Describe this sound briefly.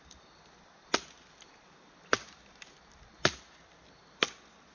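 Firewood being chopped.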